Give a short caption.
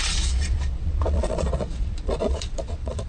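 Ballpoint pen scratching as it writes on a printed tachograph slip.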